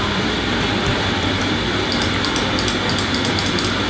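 Steady room noise with a low hum. From about halfway through come faint, quick, light clicks of a computer keyboard and mouse being worked.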